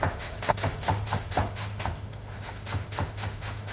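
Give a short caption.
Chef's knife thinly slicing a green onion on a plastic cutting board: light, crisp taps of the blade meeting the board.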